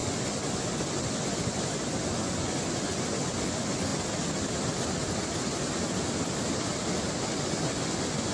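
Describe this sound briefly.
A waterfall in flood: whitewater rushing over rock ledges in a loud, steady roar.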